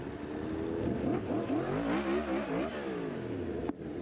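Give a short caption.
A 2023 Yamaha MT-10's crossplane inline-four engine under way.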